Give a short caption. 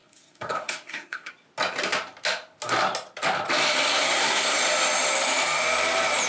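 Electric kitchen food processor chopping onions.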